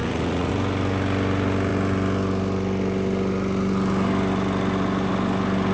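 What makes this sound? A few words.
lawn mower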